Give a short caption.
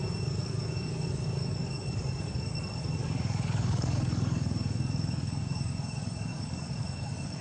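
Outdoor ambience: a steady low hum under a continuous high insect drone.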